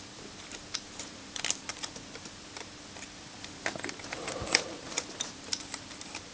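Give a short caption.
Light, irregular clicks and taps of small plastic and metal parts being handled as a CD player's laser pickup is fitted into its mechanism.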